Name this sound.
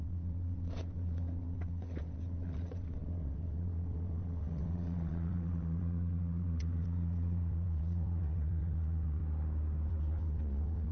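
machine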